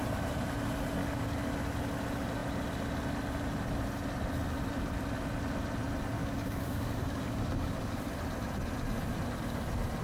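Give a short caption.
Diesel engine of a GAM crawler combine harvester running steadily, its threshing machinery turning.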